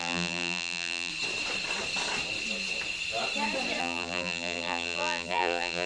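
Indistinct chatter of several voices, not close to the microphone, over a steady high-pitched whine that runs on without a break; the voices pick up briefly near the end.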